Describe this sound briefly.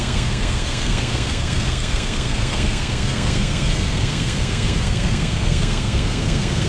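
Inside a car driving in heavy rain: the engine and tyres rumble as the car pulls away and picks up speed, while the hiss of rain and tyre spray on the wet road grows steadily louder.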